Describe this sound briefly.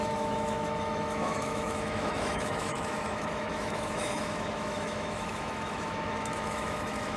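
Jones & Shipman 1311 external cylindrical grinder running, giving a steady hum made of several held tones, with the spindle running quietly.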